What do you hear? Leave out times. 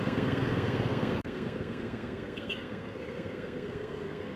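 Motorcycle engine running steadily under way, heard from on the bike.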